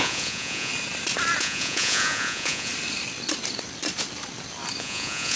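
A blade chopping into a large raw tuber: about ten sharp, irregular strikes as it hacks through the root-covered skin into the flesh.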